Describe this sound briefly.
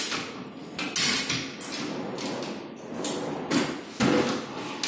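Office desk drawers and a pull-out keyboard tray being slid open and pushed shut again and again, with sliding noises from the runners and sharp knocks as they close.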